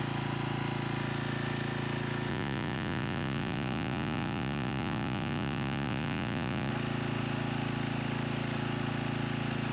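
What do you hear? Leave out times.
Small Kubota portable generator's engine running steadily at a constant speed, an even engine drone that does not change.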